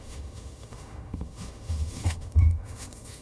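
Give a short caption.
Pink plastic spoon scraping and clicking against a small clear glass bowl while scooping a cold dessert, with scattered small clicks and a few soft thumps.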